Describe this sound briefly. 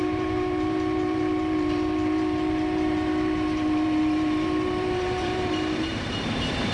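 An electric train's two-tone horn: three short blasts.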